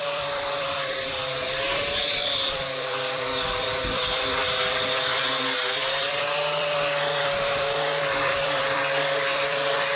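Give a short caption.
Angle grinder running steadily as it strips paint from steel bar.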